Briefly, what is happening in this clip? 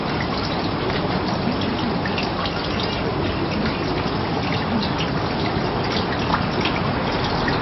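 Steady trickling water with many faint scattered drips.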